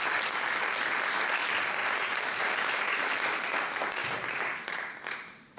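Applause from the audience and the panel: steady, dense clapping that dies away near the end, with a few last claps.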